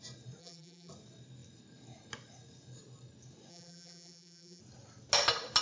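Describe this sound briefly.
A utensil stirring in an enameled cast iron Dutch oven: faint scraping and small clinks against the pot.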